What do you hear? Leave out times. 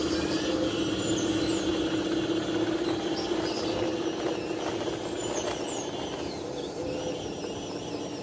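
Electric drive motors and gearboxes of a radio-controlled model D11 bulldozer whining steadily as it crawls over dirt.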